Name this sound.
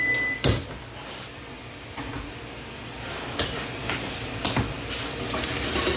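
microwave oven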